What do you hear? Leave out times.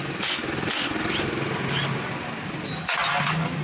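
Cordless impact wrench with a socket extension run in bursts to spin out the cylinder-head cover bolts of a small motorcycle engine.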